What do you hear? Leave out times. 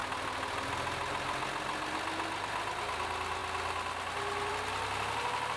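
Mercedes M180 2.2-litre single-overhead-cam inline-six, freshly balanced and fitted with new crankshaft bearings, revved by hand at the throttle linkage.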